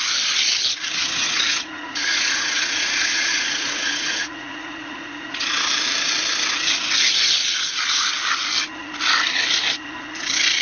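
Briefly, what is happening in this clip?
Sandpaper hissing against a pine vase spinning on a wood lathe, lifted off and pressed back on several times, with the lathe's steady hum underneath.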